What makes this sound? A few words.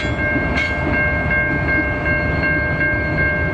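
level crossing bell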